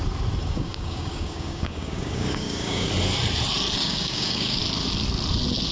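Motorcycle on the move, heard from the pillion seat: a steady low rumble of engine and wind on the microphone, with a hiss coming in about halfway through.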